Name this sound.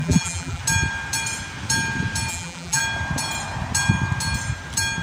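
level crossing bell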